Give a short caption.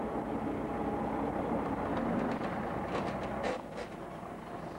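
Heavy lorry towing a multi-axle low-loader trailer rolling slowly past close by: a steady diesel engine drone under the rumble of many tyres.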